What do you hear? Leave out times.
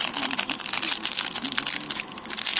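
Foil wrapper of a Upper Deck Sweet Spot baseball card pack being torn open and crinkled by hand, with irregular crackling and rustling.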